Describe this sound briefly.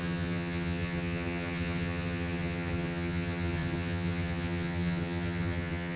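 Car being driven on a snow-covered road, heard from inside the cabin: a steady rumble of engine and tyre noise.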